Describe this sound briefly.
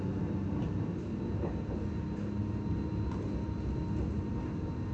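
Cabin sound of an Alstom Citadis X05 light rail vehicle running.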